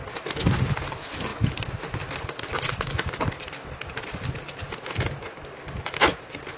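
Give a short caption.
Plastic courier mailer bags and packaging crinkling and rustling as they are handled and opened, with irregular crackles and clicks.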